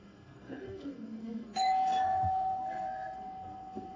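Doorbell: a single chime about two seconds in that rings on as one steady tone and slowly dies away, announcing a visitor at the door.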